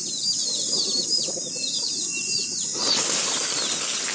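Small birds chirping, many short downward-sliding chirps in quick succession, over a steady high-pitched background tone. About three seconds in, the rustling of leaves takes over as a hand parts the foliage of a malagueta chili pepper plant.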